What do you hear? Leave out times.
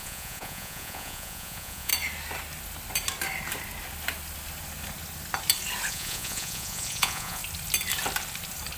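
Battered cauliflower fritters deep-frying in hot oil in a metal wok, a steady sizzle.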